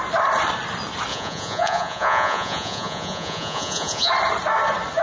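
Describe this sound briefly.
A dog barking in short runs of two to four quick barks.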